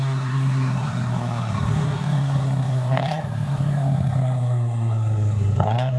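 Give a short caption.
Supercharged Subaru BRZ's flat-four boxer engine running on a chassis dyno in a long full-throttle pull.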